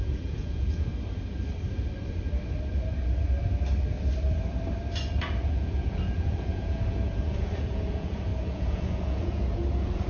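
Hyundai Rotem K-Train electric multiple unit heard from inside the passenger car while running: a loud, steady low rumble of wheels and running gear, with a motor whine that rises slowly in pitch as the train gathers speed. A sharp double click comes about five seconds in.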